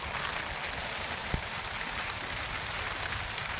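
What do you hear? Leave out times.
Steady rain falling, an even hiss.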